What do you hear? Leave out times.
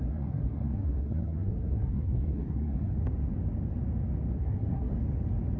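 Jet airliner cabin noise during the initial climb after takeoff: a steady low rumble of the engines and rushing air, heard from inside the cabin at a window seat.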